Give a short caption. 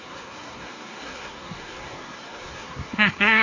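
Steady rush of a shallow river running over rocks.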